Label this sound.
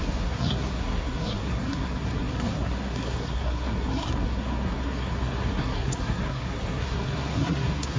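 car engine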